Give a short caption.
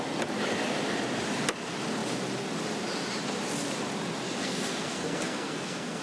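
A crowded congregation sitting down: a steady rustle and shuffle of many people and wooden benches.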